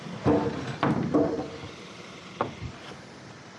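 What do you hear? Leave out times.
Lumber being handled on a wooden frame.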